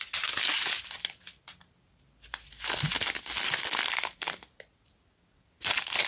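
Thin plastic sachets of round diamond-painting drills crinkling as they are handled. The crinkling comes in three bursts with short quiet gaps between them.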